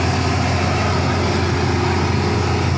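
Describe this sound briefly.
Hitachi hydraulic excavator's diesel engine running steadily, its note shifting slightly a few times.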